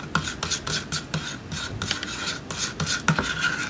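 Metal palette knife scraping and stirring thick paint in a plastic cup, in repeated short rasping strokes a few times a second, easing off near the end.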